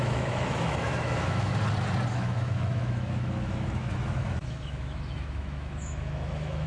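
Car engine running steadily at low speed. A bit over halfway the higher noise drops off suddenly while the engine note carries on.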